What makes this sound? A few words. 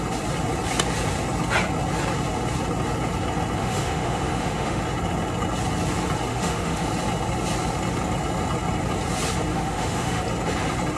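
machine hum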